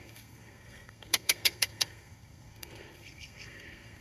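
A quick run of five sharp clicks about one and a half seconds in, then a single fainter click a second later, over faint outdoor background.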